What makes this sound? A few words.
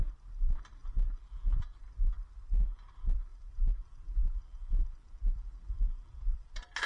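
footsteps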